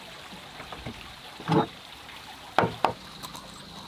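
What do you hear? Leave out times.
Claw hammer driving steel nails into wooden planks.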